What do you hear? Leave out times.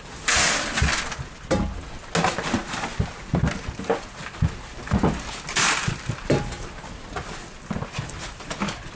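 Sheep-feeding chores in a barn: scattered knocks and clicks from a plastic feed bucket and footsteps on straw, with three short rushing hisses of feed going into or out of the bucket.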